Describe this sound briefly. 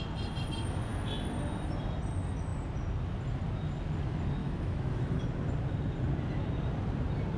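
Steady city street traffic, mostly motorbikes and cars running past, a continuous low rumble.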